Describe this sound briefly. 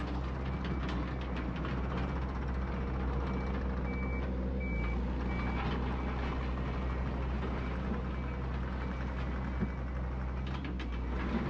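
Yanmar ViO80 excavator's diesel engine running steadily as the machine tracks and works.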